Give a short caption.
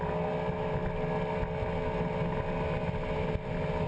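Yamaha WaveRunner jet ski engine running at speed over the rush of water spray and wind.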